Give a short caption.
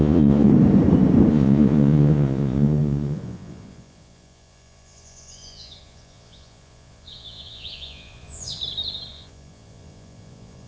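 Birds chirping in short, high calls in woodland.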